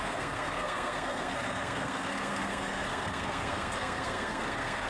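Diesel engine of a Scania truck running at low revs as the truck rolls slowly past close by.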